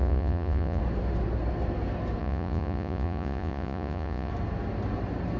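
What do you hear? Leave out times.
Steady background noise: a low rumble with hiss and a few faint steady hums.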